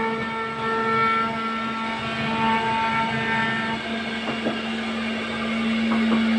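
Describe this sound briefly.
CNC router spindle running steadily with the bit cutting into a wooden door panel.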